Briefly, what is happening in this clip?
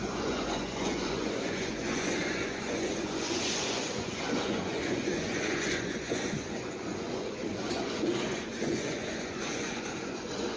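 Coal train's hopper cars rolling past close by: a steady rumble and clatter of steel wheels on the rails.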